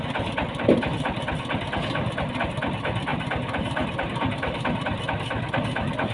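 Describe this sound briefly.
Diesel engine of a homemade ledok dump truck idling with a fast, even chug.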